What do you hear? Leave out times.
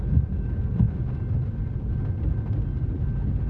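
Double-stack intermodal freight train rolling past a grade crossing, heard from inside a car as a steady low rumble of wheels on rail.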